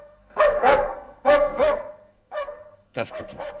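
A dog barking repeatedly in short, sharp barks, mostly in quick pairs.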